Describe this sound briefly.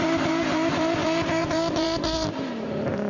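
Infiniti G35's V6 through a Tomei exhaust, revved hard while the car drifts in circles on wet asphalt.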